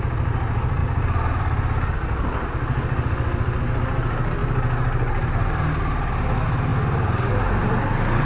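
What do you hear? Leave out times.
KTM Duke 250's single-cylinder engine running at low revs while the bike is ridden slowly.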